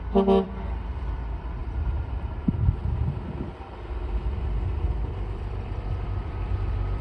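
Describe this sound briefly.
Diesel semi tractor's engine running under load as it pulls a loaded lowboy trailer, growing louder as the rig approaches.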